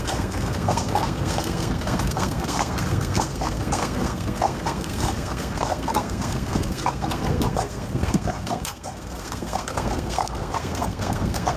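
A horse's hooves clip-clopping on a sealed road as it pulls a buggy, a steady run of hoof strikes over a low rumble, easing briefly near the end.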